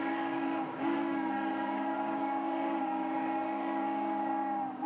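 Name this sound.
steam locomotive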